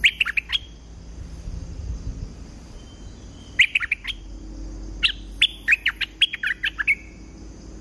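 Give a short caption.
A decoy bulbul singing.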